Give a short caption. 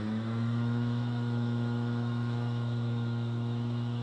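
A small engine running at steady high revs.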